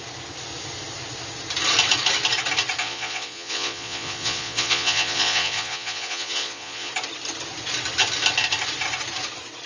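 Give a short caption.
LEGO Technic great ball contraption modules running: a steady whirr of electric motors and plastic gears.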